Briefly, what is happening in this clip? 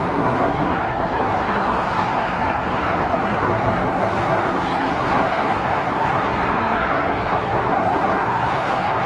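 Steady road traffic: lorries and cars passing on a trunk road, heard as an even, continuous roar of tyres on tarmac with no single vehicle standing out.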